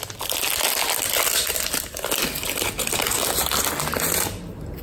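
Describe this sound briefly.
Foil-lined pickle pouch and a plastic chip bag crinkling and tearing as they are handled and opened.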